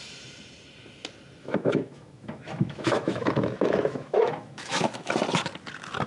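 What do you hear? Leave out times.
Puffs of air from an inflatable car air jack being worked under a power amplifier, with knocks and rubbing as crystal insulators are set beneath it. A run of quick, even clicks follows.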